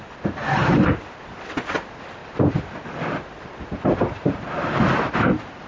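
Carved ash wooden drawers sliding in and out of a wooden chest-of-drawers frame: a rubbing scrape of wood on wood, twice, with several sharp knocks as the drawers bump home.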